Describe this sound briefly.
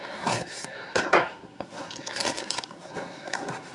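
Clear plastic shrink wrap on a sealed trading-card box crinkling and tearing as it is cut and pulled open by hand, with irregular crackles and a few sharper snaps.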